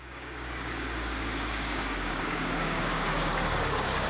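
Truck engine running steadily as a low hum, fading in from silence and growing gradually louder.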